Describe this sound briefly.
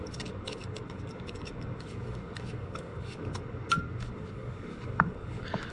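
Light metallic clicks and small scrapes of a screwdriver turning out the screw at the front of a revolver's cylinder crane, with two sharper clicks late on.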